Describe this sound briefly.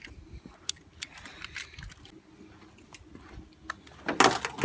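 A bunch of keys jangling in short bursts.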